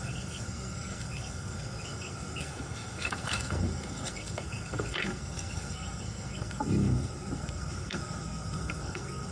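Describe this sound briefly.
Steady high-pitched insect trilling, with scattered sharp knocks and clicks.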